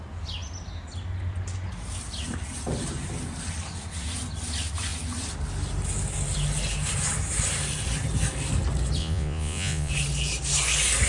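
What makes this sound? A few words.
bird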